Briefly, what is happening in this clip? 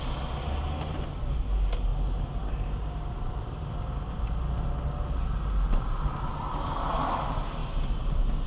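A car driving on a wet road, heard from inside the cabin: a steady low engine and road rumble with tyre hiss, swelling briefly a few times.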